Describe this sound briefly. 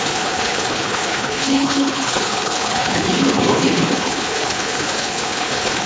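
Long-arm zigzag industrial sewing machine stitching thin sail cloth.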